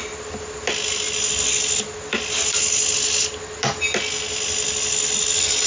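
Hitec HS-311 standard hobby servo turning a webcam in three short runs of high whirring gear whine, with sharp clicks as it starts and stops. A faint steady hum runs underneath.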